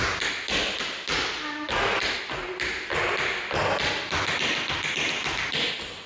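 Tap shoes striking a wooden studio floor in a tap routine: a quick run of sharp, separate taps, several a second, which stops about five and a half seconds in.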